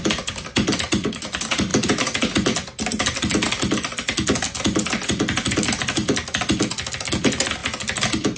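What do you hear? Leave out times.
Continuous fast typing on a Royal Kludge RK87 tenkeyless mechanical keyboard with blue clicky switches: a dense stream of key clicks.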